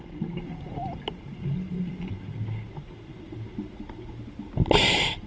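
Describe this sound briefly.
Scuba diver breathing through a regulator underwater.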